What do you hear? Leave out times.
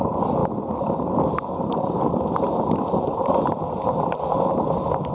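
Wind rushing over the microphone of a camera riding along on a racing cyclocross bike. It is a steady, muffled rush, with many small clicks and rattles from the bike running through it.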